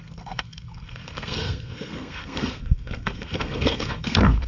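Handling noises as a redfish is worked free of a rubber-mesh landing net in a kayak: scattered clicks and rustling rubs, with a loud thump about four seconds in.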